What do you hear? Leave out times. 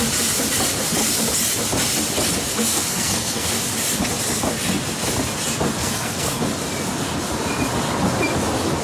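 Narrow-gauge steam train.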